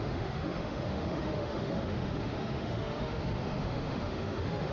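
Shallow rocky stream rushing steadily over stones close to the microphone.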